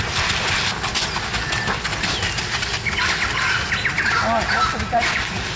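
Outdoor ambience with a horse's muffled hoofbeats on an arena's sand surface, and birds calling in the second half.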